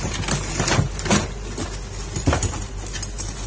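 Handling noise: a few light clicks and knocks as a small metal slingshot trigger unit is picked up and turned over in the hand, the sharpest knock at the very start.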